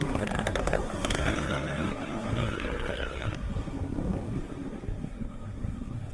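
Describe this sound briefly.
Yamaha WR155R's single-cylinder four-stroke engine running while the bike is ridden, its pitch rising and falling several times with the throttle and gear changes.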